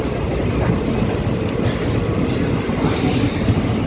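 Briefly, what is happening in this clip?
Passenger train coach of the Leelan Express running along the track, with a steady low rumble of wheels on rail, heard from an open doorway of the coach.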